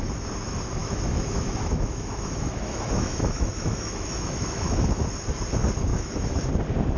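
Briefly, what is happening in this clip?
Wind noise buffeting the microphone while riding a Piaggio Beverly 200 scooter at road speed, with the scooter running steadily underneath.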